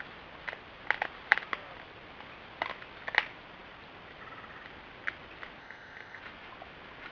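Collared peccaries foraging in dry leaves and corn bait: faint crackles and crunches in two short clusters, about half a second in and about two and a half seconds in, with a single click later, over a quiet background.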